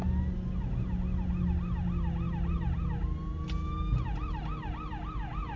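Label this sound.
siren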